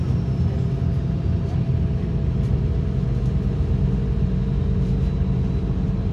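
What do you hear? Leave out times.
Steady engine and road noise heard from inside a moving vehicle, with a thin high whine that drifts slowly lower over the stretch.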